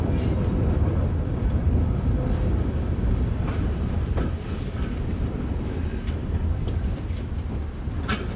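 Metre-gauge train of the Ferrovia Mesolcinese rolling along the track, heard from its rear cab: a steady low rumble of wheels on rail with a few sharp clicks, growing gradually quieter toward the end.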